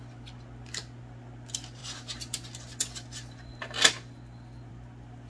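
Tarot cards being handled and shuffled: a run of soft slides and light flicks, the loudest a short swish about three and a half seconds in, over a steady low hum.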